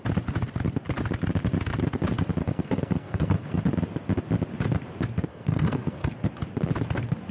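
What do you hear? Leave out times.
Fireworks finale barrage heard from close to the launch site: shells launching from mortars and bursting overhead in rapid, overlapping succession.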